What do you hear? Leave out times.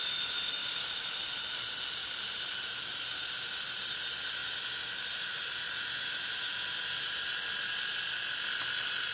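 Small electric motor and gear train spinning a machined aluminium gyro wheel at high speed: a steady high-pitched whine made of several tones, growing a little louder as the wheel speeds up.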